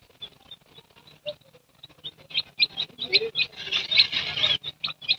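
Young chicks peeping faintly: many short, high cheeps, sparse at first and coming thicker from about two and a half seconds in.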